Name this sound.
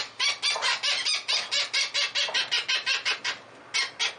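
parrot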